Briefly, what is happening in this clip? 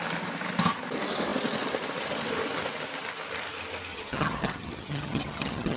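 A motorised LEGO train rolls over plastic track, its wheels clicking over the rail joints. The sound swells and fades as the train passes several times.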